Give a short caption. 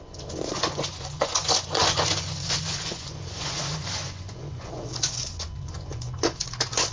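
Trading-card boxes and wrapped card packs being handled: cardboard boxes opened and packs pulled out and stacked, with rustling, crinkling wrappers and many short sharp taps and clicks.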